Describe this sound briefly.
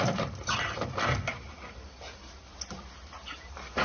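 Plastic casing of a Vokera Compact 25A boiler's control panel being handled and opened: scattered clicks, knocks and rubbing as the cover is taken off and the control box swung down.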